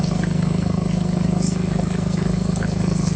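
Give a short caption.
Boat motor running at a steady speed, a low, even drone that does not change.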